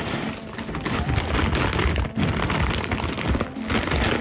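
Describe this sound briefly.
Plastic shopping bag and a potato-chip packet crinkling and rustling as they are handled, an irregular run of crackles that comes in uneven flurries.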